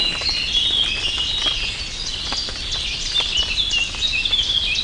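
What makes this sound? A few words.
birds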